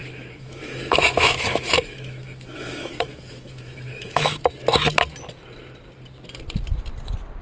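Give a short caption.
Metal climbing gear clinking and scraping against rock as a climber moves.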